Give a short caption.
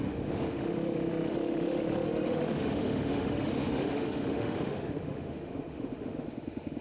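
Dirt bike engine running under changing throttle, revving up and dropping back repeatedly as it climbs a rocky trail, with clattering knocks from the bike over the rocks.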